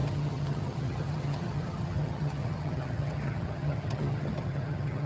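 Jeep engine running steadily with a low rumble and road noise, with a few faint ticks.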